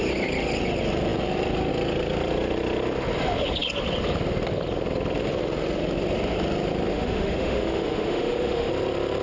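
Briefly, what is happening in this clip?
Gas-powered go-kart engine running at racing speed, its pitch climbing and dropping again and again as the kart accelerates down the straights and slows into the corners.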